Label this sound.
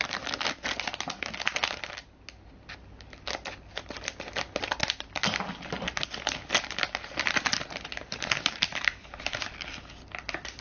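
plastic packaging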